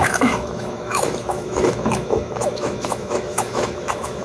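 Close-up crunching and chewing of spicy Cheetos: a string of crisp, irregular crunches, with a sharper one near the end.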